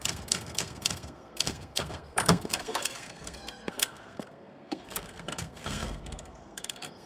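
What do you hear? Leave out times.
Manual typewriter being typed on.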